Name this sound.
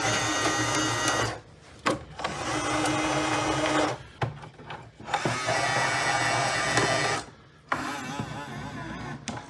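filament feeder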